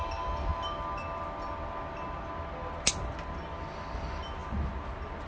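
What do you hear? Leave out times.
Chimes ringing, several clear tones struck and overlapping as they slowly fade.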